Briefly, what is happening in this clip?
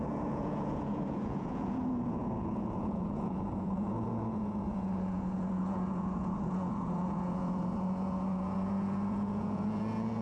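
Formula Junior single-seater race car's engine heard from the cockpit at speed, with wind rush over the microphone.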